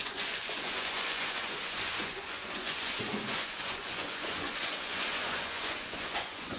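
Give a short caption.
Brown kraft paper crinkling and rustling under young puppies running across it on a tile floor, with a few brief puppy squeaks.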